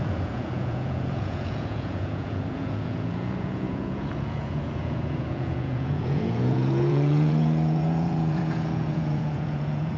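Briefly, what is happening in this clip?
A convoy of farm tractors drives past one after another with their diesel engines running.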